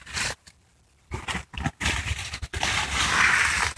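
Dry grass and brush rustling and crunching under footsteps: a few faint crackles at first, growing steadier and louder in the second half.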